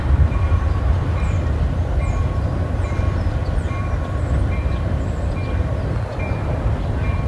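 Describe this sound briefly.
Freight train rumbling as it rolls away, slowly fading.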